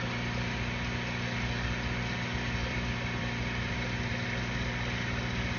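Aquarium equipment running: a steady electrical hum with a light hiss, unchanging throughout.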